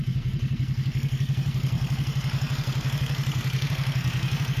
Sound effects > Other mechanisms, engines, machines
puhelin clip prätkä (4)
Description (Motorcycle) "Motorcycle Idling: distinctive clicking of desmodromic valves, moving pistons, rhythmic thumping exhaust. High-detail engine textures recorded from close proximity. Captured with a OnePlus Nord 3 in Klaukkala. The motorcycle recorded was a Ducati Supersport 2019."
Ducati, Motorcycle, Supersport